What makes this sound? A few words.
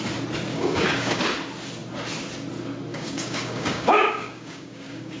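martial arts practice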